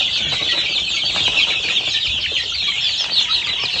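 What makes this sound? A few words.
chicks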